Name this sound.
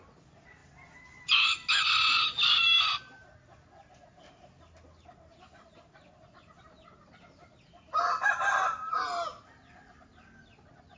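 rooster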